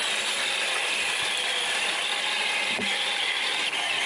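Radio-controlled scale truck's electric motor and gearbox whirring steadily as it drives in the mud pit.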